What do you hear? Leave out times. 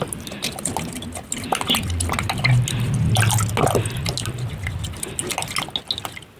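Eggshells being rinsed and handled at a sink: scattered light clicks and taps of thin shell, with dripping water.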